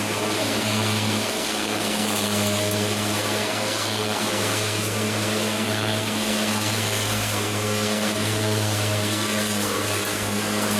Lawn mower being used on an unkempt, weed filled patch of green that we pretend is a lawn.
Olympus LS-5, internal capsules, no filtering.